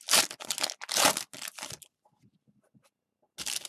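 Foil wrapper of a Prizm basketball retail card pack being torn open and crinkled by hand. There are two loud tears in the first second and a half, then softer rustling, a brief pause and one short crinkle near the end.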